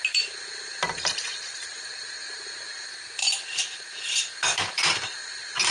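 Kitchenware clinking and knocking: a handful of separate knocks and clinks of glass and utensils being handled, the loudest near the end, with a quiet pause in the middle.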